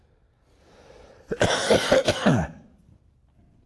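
A man laughing heartily and coughing, in one loud burst of about a second that starts about one and a half seconds in. The laughs fall in pitch toward the end of the burst.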